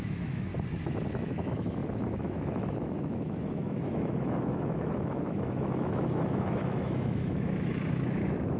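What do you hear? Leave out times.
An engine drones steadily, with wind rushing over the microphone.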